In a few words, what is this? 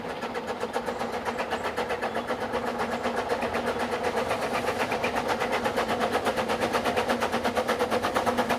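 steam locomotive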